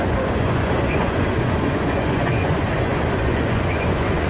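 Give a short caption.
Cars of a long mixed freight train rolling past: a steady rumble of steel wheels on rail with clickety-clack over the rail joints.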